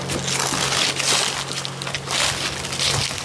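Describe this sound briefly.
Footsteps crunching through dry fallen leaves at a walking pace, with a faint steady low hum during part of it.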